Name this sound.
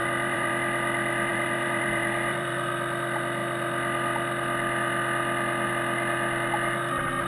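model boat motor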